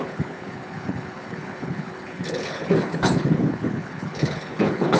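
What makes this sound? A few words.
pile driver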